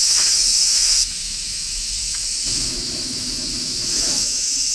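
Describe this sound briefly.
A steady, high-pitched drone of insects in summer woodland.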